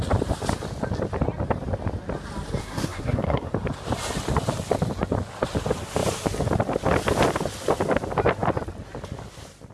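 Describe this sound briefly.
Wind rumbling and buffeting on the microphone on a small boat under way at sea, with water rushing and splashing along the hull.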